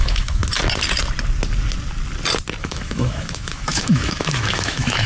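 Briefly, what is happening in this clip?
Wood fire crackling with sharp irregular pops under a wok of boiling crabs and shrimp, mixed with clicks of a metal ladle against the wok and plate.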